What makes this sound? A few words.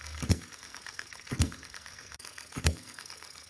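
model engine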